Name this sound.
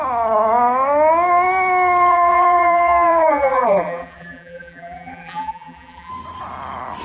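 dog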